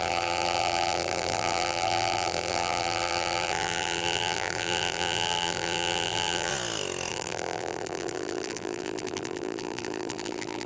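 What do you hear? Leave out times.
Stihl 070 two-stroke chainsaw cutting through a coconut trunk, its engine pitch wavering up and down again and again as the chain works through the wood.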